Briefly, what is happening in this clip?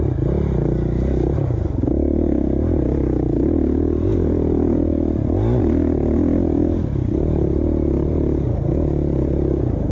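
Husqvarna FC450 single-cylinder four-stroke dirt bike engine running hard under load on a trail ride, the engine note rising and falling as the throttle is worked.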